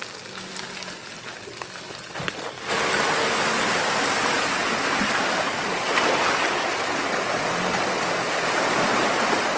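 Off-road vehicle's tyres churning through a muddy, water-filled rut: a steady rushing, sloshing noise of water and mud that comes in suddenly about two and a half seconds in, after a quieter stretch with a faint engine hum.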